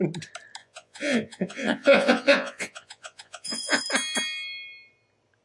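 Laughter over a quick run of sharp clicks, then a small bell rings once, about three and a half seconds in, its high ring fading away over about a second.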